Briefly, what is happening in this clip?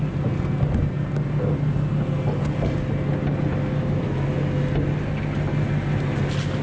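A crane grapple grabbing and compressing bundles of cut brushwood, the branches cracking and snapping now and then, over the steady hum of the engine driving the crane, with a faint whine.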